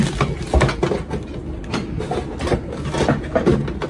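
Plastic housing of a Zebra ZC100/300 card printer being handled: a string of light clicks and knocks as the top cover is unclipped and lifted off, with one sharper knock about two-thirds of the way through.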